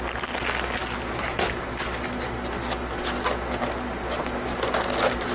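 Rustling of a plastic-bagged cable and light handling of parts being lifted out of a cardboard box with foam packing, with one sharp tap about one and a half seconds in and a smaller one just after.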